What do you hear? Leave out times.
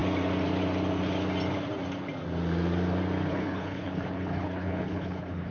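The 535 hp engine of a Case IH 535 Quadtrac tractor runs steadily under load, pulling a 40 ft Great Plains Turbo-Chopper tillage tool through the soil.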